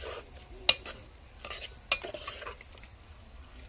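Metal spoon stirring chicken curry in a metal pot, scraping and knocking against the pot's side, with a sharp clink about a second in.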